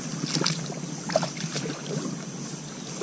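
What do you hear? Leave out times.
Feet wading and sloshing through shallow stream water.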